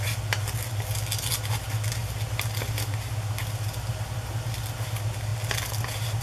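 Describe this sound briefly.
Small scissors snipping paper gift wrap in a run of light, irregular snips, with the paper rustling as it is turned between cuts. A steady low hum sits underneath.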